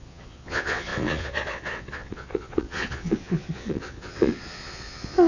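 People stifling laughter: a string of short, breathy, panting giggles starting about half a second in, with a falling laugh near the end.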